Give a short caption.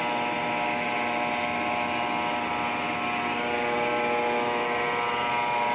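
Clausing Boravia SUS63H2000 engine lathe running under power, its spindle turning and its headstock gearing giving a steady hum of several held tones.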